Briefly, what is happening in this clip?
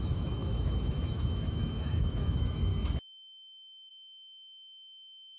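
A loud, deep rumbling noise with a steady high-pitched sine-like tone over it.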